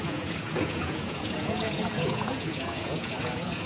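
Indistinct voices of several people talking at a distance over a steady low hum, with no clear words.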